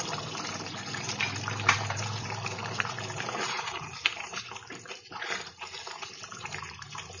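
Chicken curry bubbling in a pan with a steady wet hiss, while a spatula stirs it and clicks against the pan a few times.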